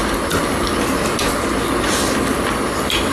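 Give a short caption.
Close-up eating sounds as chicken curry and rice are eaten by hand: irregular chewing, biting and sharp mouth clicks, over a steady low background noise.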